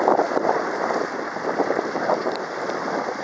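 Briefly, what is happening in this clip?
A small sightseeing boat underway: a steady rushing noise of the boat moving through the water, with wind buffeting the microphone.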